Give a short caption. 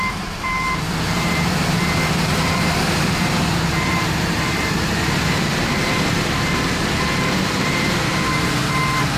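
Wheel loader's diesel engine running and revving, its pitch rising and falling, while its reversing alarm beeps steadily.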